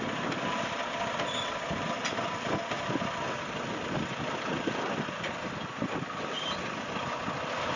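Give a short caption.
Engine of a small tracked machine running steadily as it crawls up ramps off a boat onto the bank.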